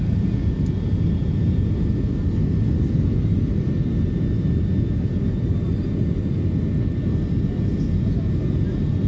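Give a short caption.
Jet airliner cabin noise on the approach to landing: a steady low rumble of engines and airflow heard from inside the cabin, with a faint steady high whine.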